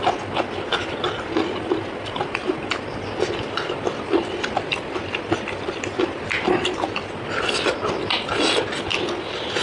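A person eating close to the microphone: chewing with many irregular wet clicks and smacks, and small taps against a plate. A few louder clicks stand out about six and a half and eight seconds in.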